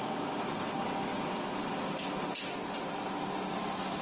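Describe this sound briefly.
Automatic tunnel car wash heard from inside the car: a steady noise of water spray and wash machinery.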